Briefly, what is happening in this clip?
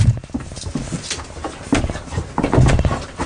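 Goats moving about in a wooden barn: irregular knocks and scuffs of hooves on wooden boards and straw.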